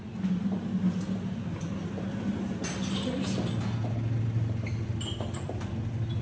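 Breakfast-room background: a steady low hum with a few scattered clinks of dishes and glass.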